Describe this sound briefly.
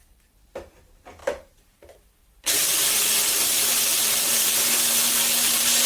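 A few sharp clicks and knocks.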